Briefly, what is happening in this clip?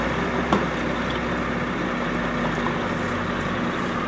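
Diesel engines of a Volvo L180F wheel loader and a Volvo A40D articulated dump truck running steadily.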